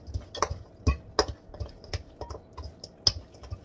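Hands mixing food in a hammered metal colander: an irregular run of light clicks and taps, about a dozen, as the food and fingers knock against the metal. The loudest tap comes about three seconds in.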